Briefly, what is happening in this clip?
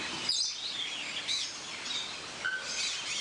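Many birds chirping and twittering together in a dense chorus.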